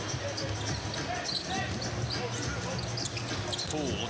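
A basketball being dribbled on a hardwood arena court during live play, over the steady hum of an arena crowd.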